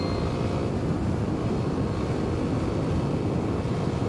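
Dual-sport motorcycle riding at road speed: a steady rush of wind on the microphone over the low drone of the engine.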